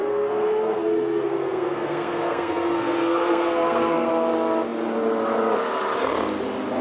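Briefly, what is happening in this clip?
Car engines running hard at speed, with several engine notes overlapping and their pitch rising and falling as they accelerate and ease off.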